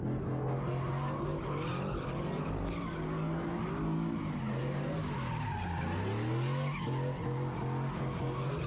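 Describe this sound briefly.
A car spinning donuts: tyres screech continuously while the engine is held at high revs.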